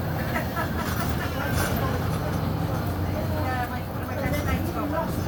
Soundscapes > Urban
Recorded on an iPhone SE. Stop announcements, local ladies chatting and laughing, engine noise, bus squeaking, beeping.